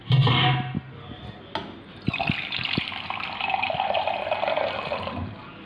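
A steel utensil clanks, then about three seconds of water pouring into a vessel, starting about two seconds in.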